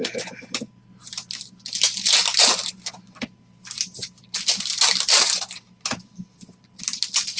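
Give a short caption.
Foil trading-card packs being torn open and their wrappers crinkled, one after another.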